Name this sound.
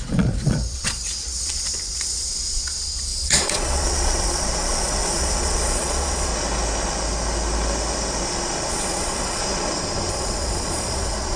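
butane torch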